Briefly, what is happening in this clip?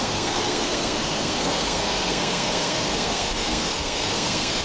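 Plastic drum washing and recycling line running: a loud, steady rushing noise of machinery, with a faint motor hum underneath.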